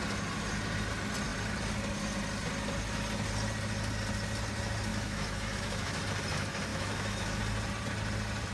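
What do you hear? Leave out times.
A small farm tractor's engine runs steadily as the tractor drives along, heard from the driver's seat.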